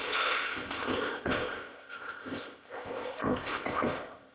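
Scuffing and scraping of a person clambering over rock in a tight mine passage, with a few sharp knocks about a second in and a cluster of knocks near the end.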